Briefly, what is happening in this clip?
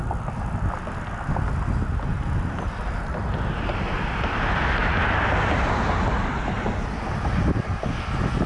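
Wind buffeting the microphone of a moving bicycle, with motor vehicles passing on the road.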